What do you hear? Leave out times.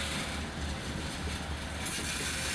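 Norfolk Southern diesel locomotives running while shunting a train, a steady low engine rumble with railcars rolling on the rails and several brief bursts of higher-pitched wheel noise.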